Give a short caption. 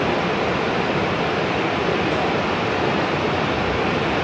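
A steady, even rushing noise with no distinct events.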